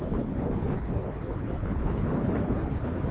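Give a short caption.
Wind buffeting the microphone of a camera on a moving car, a steady low rumble mixed with road and traffic noise.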